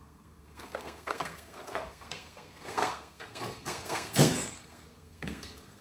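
A run of irregular knocks and clicks with some rustling, like objects being handled and set down, starting about half a second in; the loudest is a sharp knock a little before four and a half seconds in.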